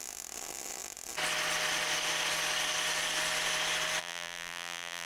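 Welding arc hissing and crackling for about the first second and a half. Then an angle grinder starts suddenly and runs at a steady whine, grinding down a weld bead on a steel bar.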